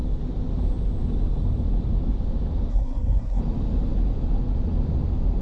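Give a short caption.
Steady low rumble of a car's engine and tyres on the road, heard inside the cabin while driving.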